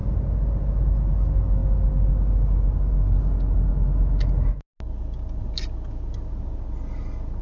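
Low rumble of a car running, heard from inside the cabin as it rolls slowly to a stop. It breaks off sharply about four and a half seconds in, then carries on quieter, with a single click near the end before it drops away.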